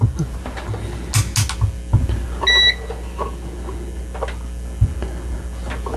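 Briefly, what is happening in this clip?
Sharp clicks and taps of test probes and leads being handled.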